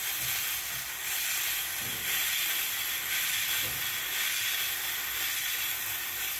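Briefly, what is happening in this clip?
Steady hissing scrape of a round metal rib held against a leather-hard terracotta bowl spinning on a pottery wheel.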